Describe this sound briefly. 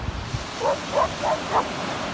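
Steady wash of small waves breaking on a sandy beach.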